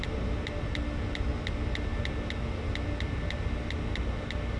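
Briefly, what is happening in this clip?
Keypresses on an HTC phone's keyboard while a text message is typed.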